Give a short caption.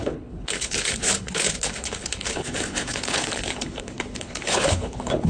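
Crinkly foil wrapping being crumpled and pulled apart by hand: a dense crackle in a long run of handling.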